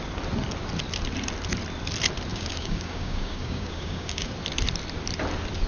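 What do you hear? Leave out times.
Camera handling noise: faint, irregular clicks and taps over a low steady hum.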